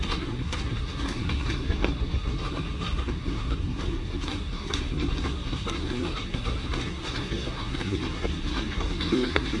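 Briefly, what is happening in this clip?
Freight cars (covered hoppers, a gondola and tank cars) rolling past: a steady rumble of steel wheels on the rails with many sharp clicks.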